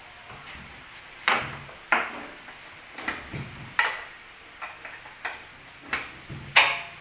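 Handling noise of speaker wire being fitted into the binding-post speaker terminals on the back of an amplifier's metal case: about a dozen separate clicks and knocks at uneven intervals.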